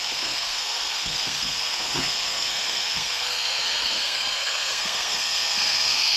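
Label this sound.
hiss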